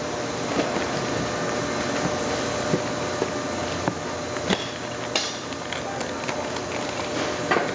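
Parts being handled on a metal workbench: scattered short clicks and clinks over a steady background hum, with a plastic bag crinkling near the end.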